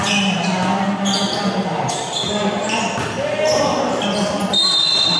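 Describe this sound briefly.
A basketball being dribbled and bounced on a concrete court during play.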